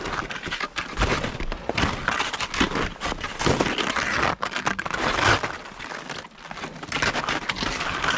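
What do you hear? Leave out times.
Footsteps crunching in snow, an irregular run of crisp crunches and crackles.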